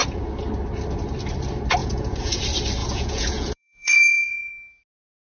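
Steady low rumble of a car's interior with a few light clicks. The sound then cuts out, and a single bright bell-like ding rings out and fades over about a second. The cabin rumble returns near the end.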